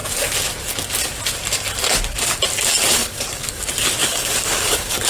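Packaging being handled: irregular crinkling and rustling, with a few sharper crackles.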